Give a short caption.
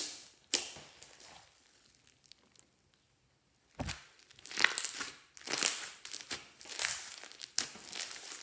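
Glossy slime mixed with foam beads being kneaded and squeezed by hand, giving irregular squishy pops and crackles.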